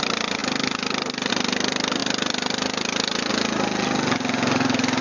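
Arctic Cat 250 ATV engine running steadily while the quad moves across snow towing a rope. Its drone grows louder about four and a half seconds in as the throttle opens.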